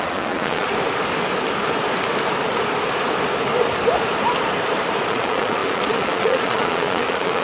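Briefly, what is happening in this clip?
Shallow rocky river rushing steadily over boulders through small rapids, with a few short, sharp sounds here and there.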